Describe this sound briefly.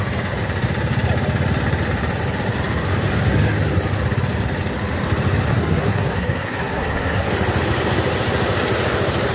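Motor vehicle engine running steadily as traffic moves slowly through a flooded street.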